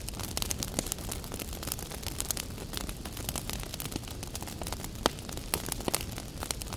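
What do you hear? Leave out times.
Wood fire crackling, with many sharp pops and snaps, a few louder ones among them, over a steady low rush.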